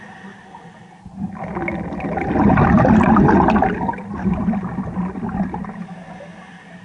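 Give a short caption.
Scuba diver breathing underwater through a regulator.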